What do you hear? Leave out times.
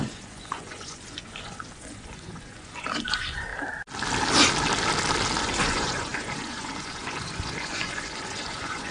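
Wooden spatula stirring rice through simmering broth in a large aluminium pot: irregular scraping, sloshing strokes over a steady hiss of bubbling liquid, with a couple of sharp knocks against the pot.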